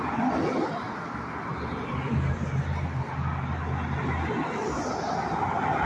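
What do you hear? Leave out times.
Road traffic: about four cars passing one after another, each swelling and fading, with a low engine hum under the passes.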